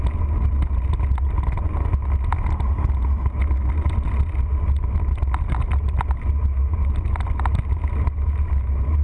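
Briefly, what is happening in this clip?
Mountain bike rolling along a dirt trail, heard from a camera clamped to the handlebars: a steady, loud low rumble of wind and vibration, with frequent small knocks and rattles as the bike goes over bumps.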